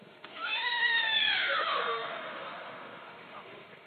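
A female karate fighter's kiai. One loud, high shout starts about half a second in, falls in pitch over about a second and a half, then fades.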